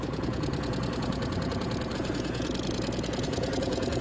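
A small boat's motor running steadily at low speed, with a fast, even pulse.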